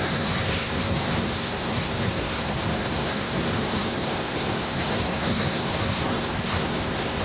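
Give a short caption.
Steady, high-pitched trilling of insects in chorus, unbroken throughout, with a fast pulsing to it in places.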